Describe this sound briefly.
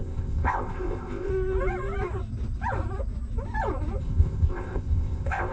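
Newborn puppies whimpering and squeaking: many short, wavering high calls in quick succession with hardly a break. A steady low rumble runs underneath.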